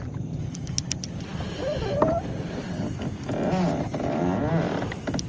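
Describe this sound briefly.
Spinning rod and reel being worked while fishing a popping cork: two short runs of rapid clicking, over a steady low rumble. A couple of wavering animal calls come in between.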